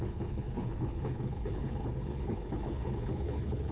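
Caterpillar kiddie roller coaster train running along its steel track, the wheels rumbling and clattering steadily on the rails, heard from the front car.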